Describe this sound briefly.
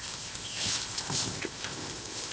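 An elephant browsing close by in dense bush.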